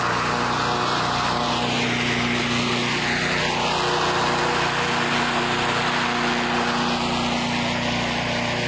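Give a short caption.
Petrol-engine hot-air-balloon inflator fan running steadily, blowing cold air into the balloon envelope during cold inflation.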